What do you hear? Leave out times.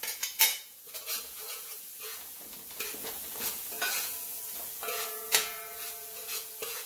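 Metal spoon stirring and scraping curry paste of curry powder, jeera and garam masala around a hot pan of sautéed onions and scallions, clacking repeatedly against the pan, over a steady sizzle of the paste frying in oil as it toasts.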